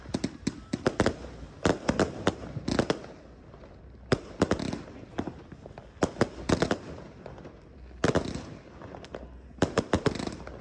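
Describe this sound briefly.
Odyssey 153-shot firework cake firing.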